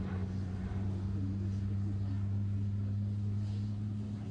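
Antonov An-178 transport jet's two turbofan engines during a display flypast: a loud, steady low drone under a rushing noise, its pitch shifting upward near the end.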